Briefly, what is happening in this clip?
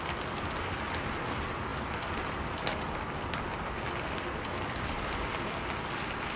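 A faint, steady hiss like rain, with a few soft ticks.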